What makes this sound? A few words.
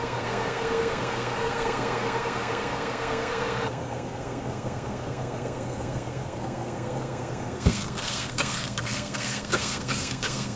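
cake tin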